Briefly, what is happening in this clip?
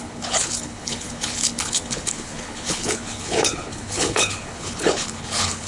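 Hands squeezing and turning chunks of raw meat with sliced onion and spices in a bowl: irregular squelches and clicks.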